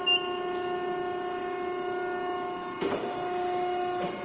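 Wysong PH60-96 hydraulic press brake's pump running with a steady whining hum. A short high beep comes about a quarter second in, and a brief knock about three seconds in.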